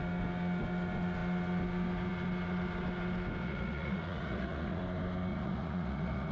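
Outboard motor of a small fishing boat running steadily at cruising speed, a constant drone with a strong low tone.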